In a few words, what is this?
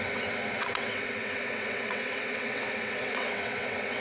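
drill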